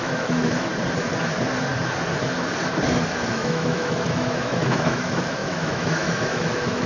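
SDLG crawler excavator's diesel engine running under load as it digs, a steady drone with a hum that pulses every half second or so.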